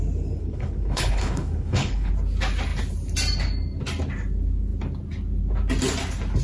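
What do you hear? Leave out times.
Insulated wire being handled and pulled along the edge of a wooden worktop while it is measured out: a handful of irregular short swishes and light knocks.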